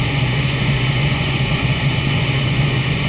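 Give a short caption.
Robinson R44 Raven II helicopter in flight, heard from inside the cockpit: a steady drone of the rotors and six-cylinder piston engine, with a strong low hum that holds constant throughout.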